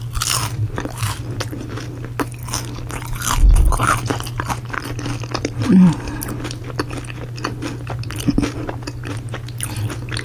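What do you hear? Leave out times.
Close-miked crunching and chewing of a Jollibee peach mango pie's crispy crust.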